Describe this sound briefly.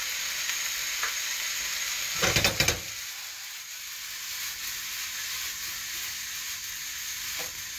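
Diced vegetables sizzling steadily in oil in a wide frying pan over a gas flame.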